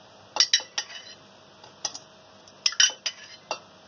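A metal spoon clinking against a ceramic mug and a stainless steel pot as spoonfuls of water are ladled from the mug into the pot: a series of short, light clinks at an uneven pace.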